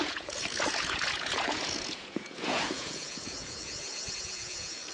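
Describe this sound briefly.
A hooked trout thrashing at the water's surface.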